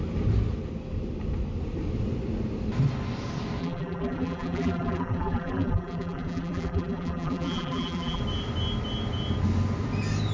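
Cabin noise of a Volvo B8RLE city bus under way, with a steady engine and road rumble and some rattles. A rapid run of short high beeps sounds for about two seconds near the end, followed by a brief squeal.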